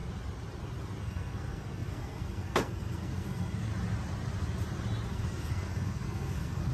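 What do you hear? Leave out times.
Steady low rumble of passing street traffic, with two sharp clicks.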